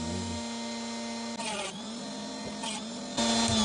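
Dremel rotary tool with a small diamond cutting disc running with a steady hum. About one and a half seconds in the hum breaks up, with two short gritty bursts in the middle. It turns much louder near the end.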